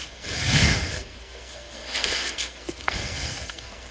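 Soft breaths of a man close to a headset microphone: two audible exhalations, about half a second in and about two seconds in, with a few faint clicks.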